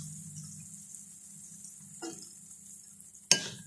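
Egg and potato omelette mixture cooking in a frying pan with a faint sizzle over a low hum. A small knock about two seconds in and a sharp knock near the end, the loudest sound, followed by a lighter one.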